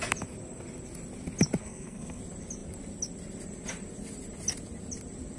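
Outdoor background of a steady thin high insect whine with short, high bird chirps every second or so, broken by a few sharp knocks from handling the phone, the loudest about one and a half seconds in.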